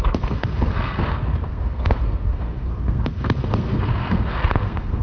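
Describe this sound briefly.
Aerial fireworks shells bursting in a continuous barrage: many sharp bangs, irregular and close together, over a steady low rumble.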